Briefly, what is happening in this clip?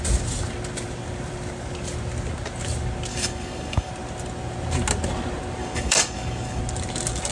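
Plastic removal clips being pressed into the slots of an RV door's inner window frame.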